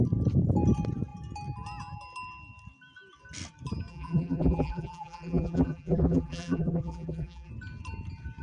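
A large goat herd on the move, many bells ringing and clanking at several different pitches, with occasional bleats. It goes briefly quieter about two and a half seconds in.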